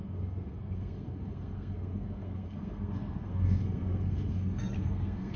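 Steady low hum of room background noise, with a few faint light clicks in the second half.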